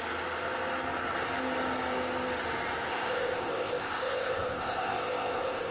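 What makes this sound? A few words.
excavator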